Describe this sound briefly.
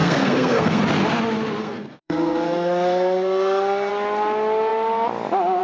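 Ferrari GT race-car V8s at full throttle. First the twin-turbo V8 of a 488 GTE passes, its pitch falling.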